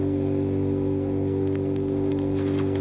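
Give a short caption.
Automatic powder packing machine running.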